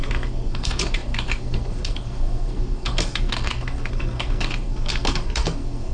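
Computer keyboard keystrokes: irregular runs of quick clicks while a spreadsheet formula is typed in, over a low steady hum.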